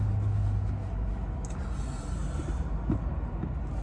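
A car engine running with a steady low hum that stops about a second in, then a steady background hum with a soft thump about three seconds in.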